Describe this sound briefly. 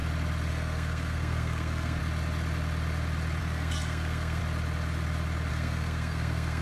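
International Dresser TD8E crawler dozer's diesel engine starting up.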